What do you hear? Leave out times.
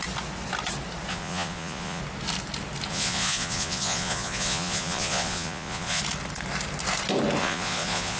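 Light handling noise of a clear plastic document pouch, scattered small clicks and rustles over a steady low hum.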